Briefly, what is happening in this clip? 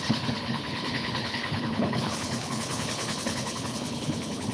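Ridable live-steam miniature train running, heard from its riding cars: wheels rumbling and clicking along the small-gauge track.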